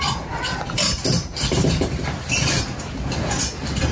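Young macaque giving faint, brief high squeaks amid short rustles and clicks, the loudest a sharp click about a second in.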